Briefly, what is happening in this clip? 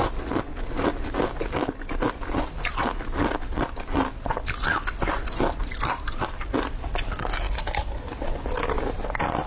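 Thin ice with pomegranate seeds frozen into it being bitten and chewed close to the microphone.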